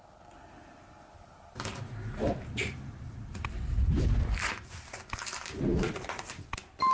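Hands laying and pressing masking tape onto a wooden workbench: rustling, scattered clicks and dull knocks that start about one and a half seconds in, with a short steady high tone near the end.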